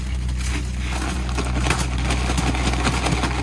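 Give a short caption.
Aluminium foil crinkling as it is pulled off the roll and pressed over a baking sheet.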